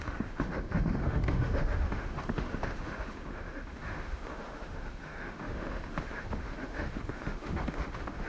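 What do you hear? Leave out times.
Santa Cruz Bullit electric mountain bike ridden down a slick dirt trail: steady tyre rumble with the chain and frame rattling and frequent knocks over bumps, and wind buffeting the GoPro's microphone.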